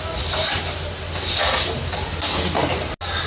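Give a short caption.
Slotted metal spatula stirring vermicelli as it fries in ghee in a pan.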